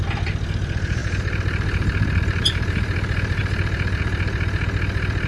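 A vehicle engine idling steadily, a low, evenly pulsing rumble with a faint ticking or two over it.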